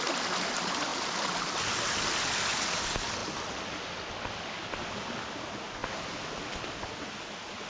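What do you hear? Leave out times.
Small mountain creek rushing and babbling over rocks, a steady wash of water.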